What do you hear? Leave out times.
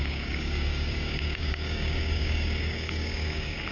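Ice go-kart engine running at speed, heard from on board as a steady low drone under a broad wash of wind noise, with scattered clicks and knocks throughout.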